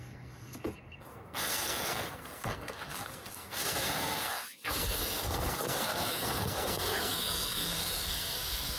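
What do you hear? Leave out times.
Nylon camping gear rustling and crinkling inside a tent: a sleeping bag's compression sack and a pillow being handled, with scattered small clicks. The rustling stops abruptly a few times.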